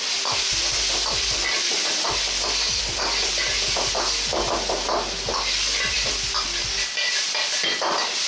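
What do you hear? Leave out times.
Diced sausage sizzling in hot oil in a wok, with a metal ladle repeatedly scraping and knocking against the wok as the food is stir-fried.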